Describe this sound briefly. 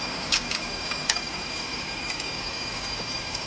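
Steady flight-deck noise of a Boeing 737-700 taxiing in with its jet engines at idle: an even rush with two faint, steady high whines.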